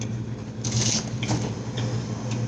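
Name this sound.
drinking straw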